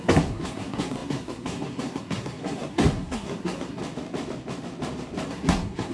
another cheaper street percussion band